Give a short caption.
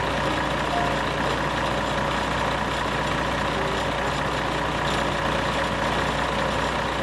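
Cummins common-rail diesel truck engine idling steadily, running normally with its XPI injectors refitted.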